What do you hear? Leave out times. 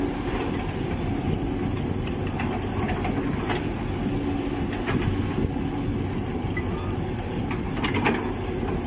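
Diesel engines of a Caterpillar excavator and tracked sideboom pipelayers running steadily.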